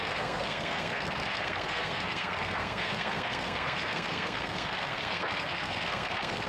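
Large structure fire burning through a metal-framed building: a steady, dense crackling hiss.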